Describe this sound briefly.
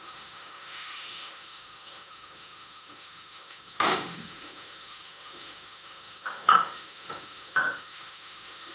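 Raw fish pieces frying in hot oily masala in a pot, a steady sizzle.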